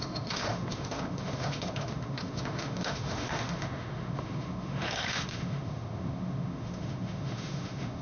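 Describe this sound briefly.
Small plastic clicks and taps as the joints and parts of an Iron Factory EX-26 robot action figure are handled and posed.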